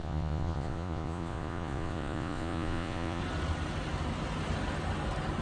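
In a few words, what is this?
tractor engine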